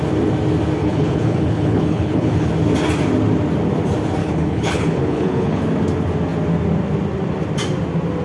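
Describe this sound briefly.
ZiU-682G trolleybus heard from inside the passenger cabin while driving: steady running noise with a motor hum whose tones drift slowly in pitch.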